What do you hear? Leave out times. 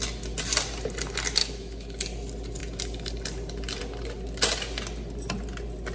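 Seasoning bottles and shakers being picked up and set down on a countertop.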